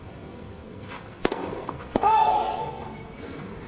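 A tennis ball struck hard by a racket twice, about 0.7 s apart: a serve and its return. The second hit is followed at once by a short, loud vocal cry over steady background noise.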